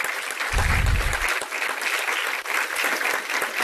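Audience applauding steadily, many hands clapping at once, with a brief low rumble about a second in.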